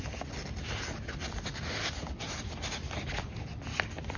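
Paper and fabric pages of a handmade junk journal rustling and rubbing under the hands as they are handled, with a few light clicks, one about four seconds in.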